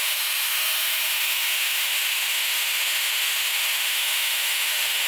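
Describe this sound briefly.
Angle grinder with a thin cutting disc cutting into a 1045 steel bar held in a vise: a loud, steady grinding hiss of disc on steel.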